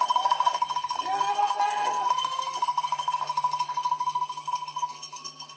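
Spectators' cowbells ringing rapidly and continuously beside a cyclocross course, with voices shouting encouragement over them. The bell ringing fades out near the end.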